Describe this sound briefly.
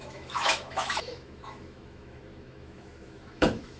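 Bathwater splashing as a puppy is held and moved in a full bathtub.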